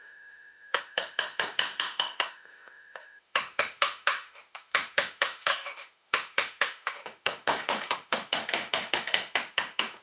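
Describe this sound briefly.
Carving gouge cutting into the hollow of a wooden plate, in quick bursts of sharp clicking cuts with short pauses between them.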